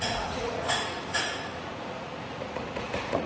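A few sharp ceramic clinks, three close together early on and a quicker cluster near the end, from a rice paddle knocking against the rim of an earthenware rice pot as the rice is served. Low room murmur runs underneath.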